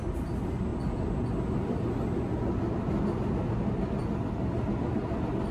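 MBTA subway car running on the rails, heard from inside the car as a steady rumble of wheels and running gear.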